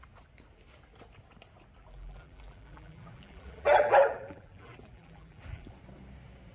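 Doberman puppies eating from a steel bowl, with faint crunching and clicking throughout. A dog barks twice in quick succession about three and a half seconds in, the loudest sound.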